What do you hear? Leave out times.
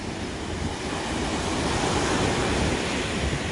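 Ocean surf breaking and washing up a sand beach, with wind buffeting the microphone.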